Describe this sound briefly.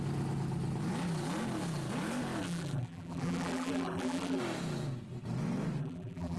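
A 421 cubic inch small-block V8 with 13-to-1 compression idles steadily.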